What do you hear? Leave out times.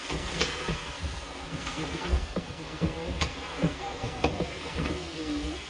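Food sizzling in a pan while it is stirred, with the cooking utensil knocking against the pan several times.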